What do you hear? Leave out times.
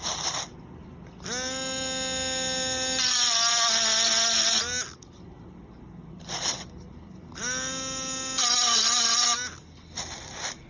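Dremel tool with a diamond point engraving sterling silver: its small motor whines steadily in about five separate runs, starting and stopping between them. It grows louder and harsher in stretches as the point cuts into the metal.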